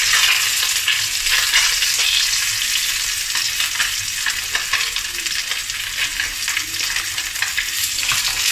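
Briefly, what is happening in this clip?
A threadfin fish fillet sizzling as it pan-fries in oil in a wok.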